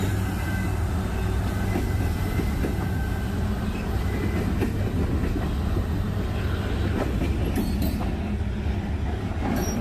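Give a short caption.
Freight train rolling past, a steady loud rumble with the clickety-clack of freight car wheels over rail joints and some wheel squeal.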